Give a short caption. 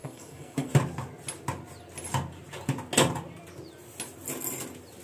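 Irregular clicks and knocks of a plastic-cased Crompton instant water geyser being handled and pushed onto its wall mounting, with its hose fittings touched underneath.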